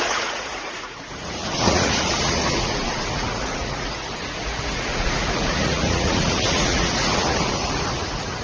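Small waves splashing and washing in shallow surf: a steady rushing wash of water, with a louder surge at the start that eases off about a second in before the wash comes back.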